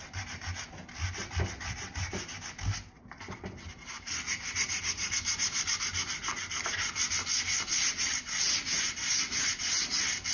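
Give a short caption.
Hand-sanding a wooden axe handle with 80-grit sandpaper, scuffing up the wood: quick back-and-forth rubbing strokes.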